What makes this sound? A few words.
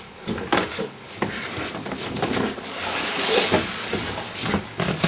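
handling noise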